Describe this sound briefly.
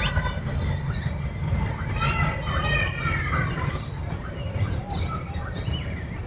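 A treeful of birds chirping and calling over one another.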